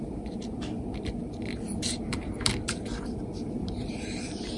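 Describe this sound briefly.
Pencil tip tapping and scratching dots on paper: scattered small clicks.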